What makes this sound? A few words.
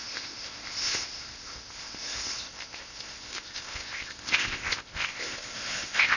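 elephant foraging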